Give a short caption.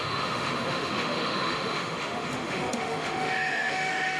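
HO scale model train running: a geared steam locomotive hauling ore hopper cars, giving a steady rolling noise with hiss.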